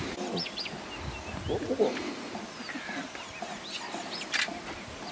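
Wild birds chirping and calling, with short, low clucking calls near the start and about two seconds in.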